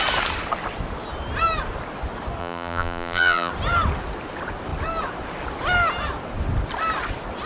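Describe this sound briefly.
A hand-rowed boat under way, its oars squeaking in the oarlocks in short paired squeals with the strokes, with occasional water splashes and low knocks.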